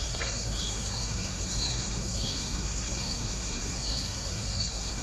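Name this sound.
crickets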